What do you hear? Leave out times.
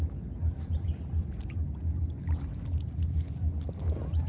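Wind buffeting the microphone in uneven low gusts, with a faint steady high-pitched whine and a few faint clicks.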